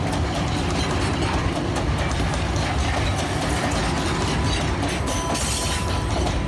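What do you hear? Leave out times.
Gypsum ore hopper cars of a narrow-gauge train rolling past: steel wheels clattering over the rails with a steady low rumble.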